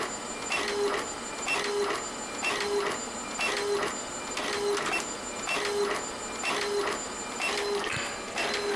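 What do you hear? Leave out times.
Epson Stylus 740 inkjet printer printing a photo.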